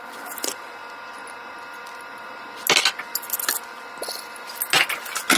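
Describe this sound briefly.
Scattered clicks and knocks as glassware and a stainless steel cocktail shaker are handled and set down on a granite countertop.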